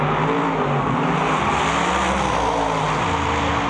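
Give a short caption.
Drag radial race cars making a full-throttle pass down the drag strip, the engine note climbing and dropping with each gear change.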